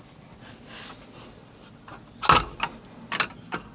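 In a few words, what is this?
distributor connector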